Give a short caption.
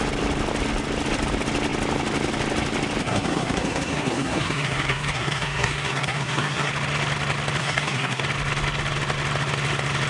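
Ultralight aircraft's propeller engine idling steadily on the ground.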